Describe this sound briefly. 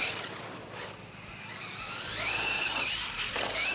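RC monster truck's electric motor whining, rising and falling in pitch in repeated bursts as the throttle is worked, with scattered knocks from landings and impacts.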